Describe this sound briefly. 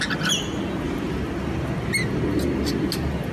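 Rainbow lorikeets feeding from a hand, giving a few brief, high chirps and small clicks over a steady low rumble.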